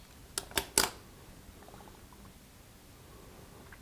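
Three light clicks in quick succession about a second in, a small hand tool knocking against the hard clay work board, then near silence.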